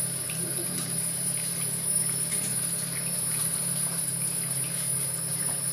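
SPU 40 screw oil press running, its 2.2 kW electric motor and gearbox turning the press screw as it presses sunflower seeds: a steady low hum with a few faint clicks.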